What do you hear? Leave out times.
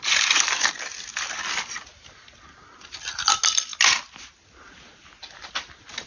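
Rustling, scraping and crunching as someone moves carefully over a floor strewn with debris and flaking plaster, with the handling noise close to the phone.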